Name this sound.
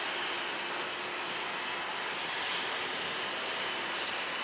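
jet engine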